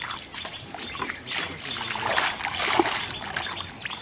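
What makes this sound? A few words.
footsteps in water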